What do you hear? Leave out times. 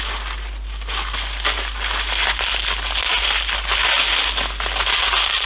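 Plastic packaging, bubble wrap and a clear plastic bag, rustling and crinkling as parts are pulled out of a cardboard box.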